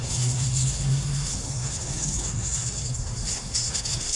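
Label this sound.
rake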